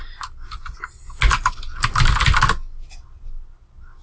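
Computer keyboard being typed on: a few keystrokes about one and a half seconds in, then a quick run of keystrokes just after two seconds.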